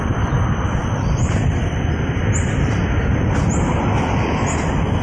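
Steady rumble of road traffic from the multi-lane road below, cars passing continuously. A faint high chirp repeats about once a second over it.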